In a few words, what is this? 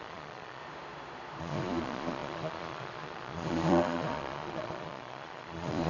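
car exhaust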